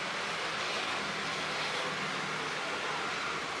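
Street traffic noise: cars and motor scooters passing on a busy road, a steady hiss with gentle swells as vehicles go by.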